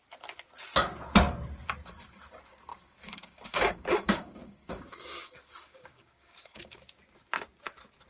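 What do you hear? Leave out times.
Handling noise of a nylon trauma kit pouch being repacked by hand.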